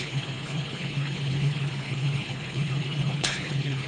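A cardboard board-game spinner being flicked, with a sharp click about three and a half seconds in, over a steady low electrical hum.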